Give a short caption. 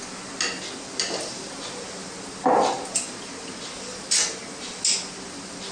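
Someone sipping and tasting a glass of iced coffee: soft mouth clicks and lip smacks.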